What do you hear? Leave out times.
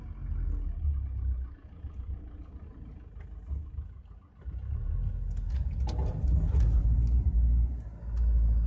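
Off-road 4x4's engine running under load, heard from inside the cab as it climbs a bank.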